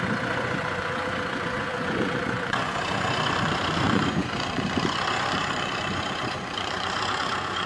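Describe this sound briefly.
Kubota farm tractor's diesel engine running steadily under load as it pulls a loaded trailer through deep mud.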